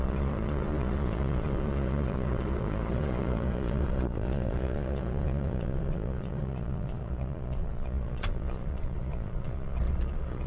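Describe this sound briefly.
Semi truck's diesel engine running at low speed, heard from inside the cab, with a steady low throb.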